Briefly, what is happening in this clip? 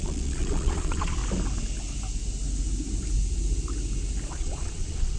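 Outdoor ambience on a small boat: a steady low wind rumble on the microphone, with light water movement and a few small ticks and splashes, and a steady high hiss.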